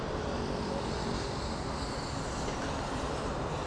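Steady city traffic noise at an intersection: buses and a car driving past, with a constant low rumble.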